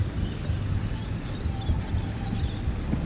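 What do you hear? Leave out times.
Many birds chirping and calling, a scatter of short high calls, over a steady low rumble.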